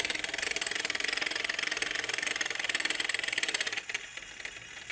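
Wind-up aubergine toy's clockwork shaking motor running, a fast, quite noisy buzzing rattle as the springy toy vibrates. It drops away sharply about four seconds in, leaving a faint rattle.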